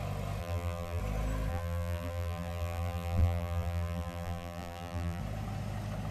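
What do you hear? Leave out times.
Heavy diesel engine of earthmoving machinery running steadily with a deep, even drone.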